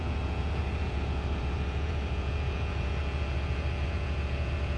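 Air Lift WirelessONE onboard air compressor running steadily, inflating the Air Lift 7500XL rear suspension air bags toward 45 psi. It makes a steady, unbroken low drone.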